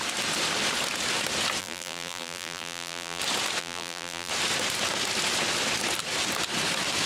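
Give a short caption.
Hail pattering on kale leaves and garden soil: a steady, dense patter of countless small hits.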